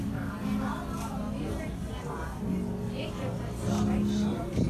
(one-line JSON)
{"title": "Herman Costerstraat, Den Haag, Nizozemsko - DE HAAGSE MARKT.", "date": "2020-04-06 14:14:00", "description": "THE HAGUE MARKET. A GOOD START FOR A DAY IN THE HAGUE. Market, The Hague.", "latitude": "52.06", "longitude": "4.30", "altitude": "2", "timezone": "Europe/Amsterdam"}